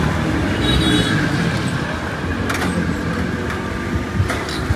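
Busy street traffic: engines running and vehicles passing, with a short high beep about half a second in and a few sharp knocks later on.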